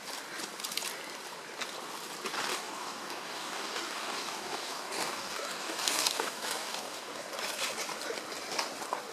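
A small stream running and trickling, a steady watery wash, with a few short crackles of footsteps on the brushy trail.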